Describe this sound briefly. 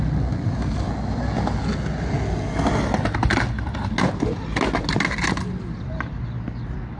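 Skateboard rolling on a concrete bowl.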